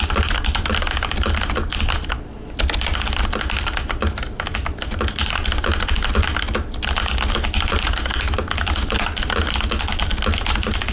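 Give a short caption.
Typing on a Filco Majestouch 2 tenkeyless mechanical keyboard fitted with lubed, stickered 67 g Cherry MX Clear tactile switches, lubed Costar stabilizers and dye-sub PBT keycaps.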